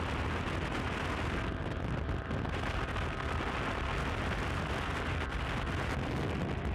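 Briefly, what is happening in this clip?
Yamaha R15 V3's single-cylinder engine running hard in sixth gear at high speed, heard through loud, steady wind buffeting on the microphone.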